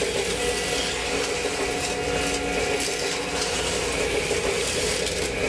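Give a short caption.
HO-scale slot cars running on a plastic track: a steady whirring buzz from their small electric motors with a rattle of the cars over the track.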